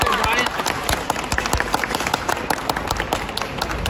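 A small audience clapping: distinct separate claps at about five or six a second, with a short cheering shout at the start.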